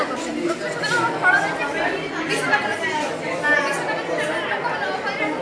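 Chatter of many people talking at once, overlapping voices filling a large room.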